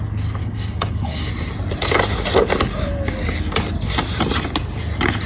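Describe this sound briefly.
Sheets of paper being handled and leafed through: a few short, crisp rustles and flicks over a low steady hum.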